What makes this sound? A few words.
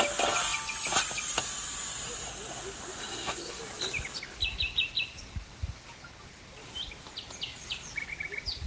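birds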